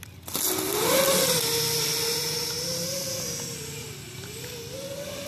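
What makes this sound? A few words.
quadcopter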